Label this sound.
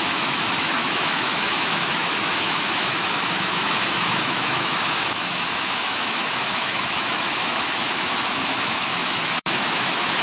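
rushing noise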